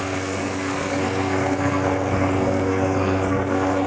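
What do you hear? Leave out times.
Helicopter running close by as it comes in to land: a loud, steady engine and rotor sound.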